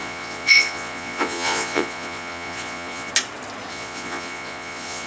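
Metal ladle clinking and scraping against a steel pan and a serving bowl as curry is ladled out. One sharp ringing clink about half a second in, then a few softer knocks.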